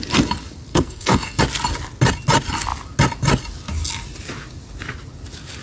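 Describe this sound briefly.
A small metal digging tool scraping and prying at dry, stony soil, with clods and pebbles knocking and rattling as it goes.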